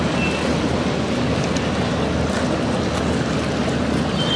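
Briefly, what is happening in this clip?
A small boat under way on a lake: a steady low motor hum with water washing along the hull. A few brief high chirps come through now and then.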